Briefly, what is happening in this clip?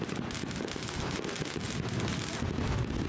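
Aerial firework shells bursting in a dense, overlapping barrage: a continuous run of booms and crackle with no gaps between bursts.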